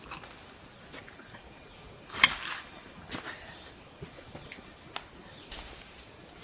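Insects chirring in a steady high-pitched chorus, with scattered small clicks and one sharp crack about two seconds in.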